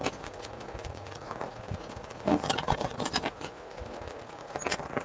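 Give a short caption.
Sharp clicks, knocks and light rattles in short irregular clusters, from a Jeep Wrangler TJ soft top's frame and hardware being handled and fitted into place.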